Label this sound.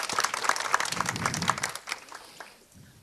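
applause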